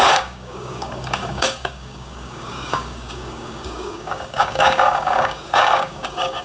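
Small portable mini sewing machine stitching with a fast clatter, stopping about half a second in. Quiet fabric handling follows: a sharp click about one and a half seconds in, then rustling and scraping as the fabric strap is turned under the needle.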